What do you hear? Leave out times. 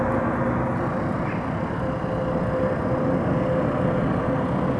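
Steady background hum of distant city traffic, with a faint continuous tone running through it.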